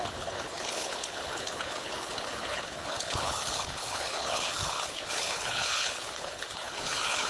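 Fully involved building fire burning: a steady hiss with many sharp crackling pops.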